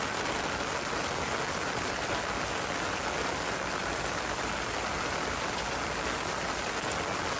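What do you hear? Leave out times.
Steady rain falling: an even hiss with a few faint ticks of single drops.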